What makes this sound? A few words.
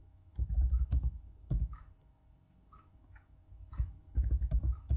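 keyboard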